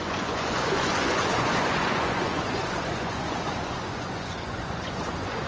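Small sea waves lapping and washing around rocks in shallow water, a steady rushing wash that swells a little about a second in.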